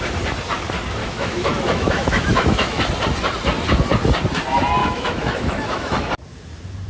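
Heritage train working with steam: a steady hiss of steam under a rapid beat of exhaust chuffs. It cuts off abruptly about six seconds in, leaving a quieter low hum.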